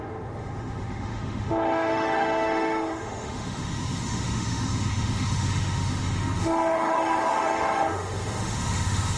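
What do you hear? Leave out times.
CSX locomotive's multi-chime air horn sounding a long series of blasts, long and short, as for a grade crossing.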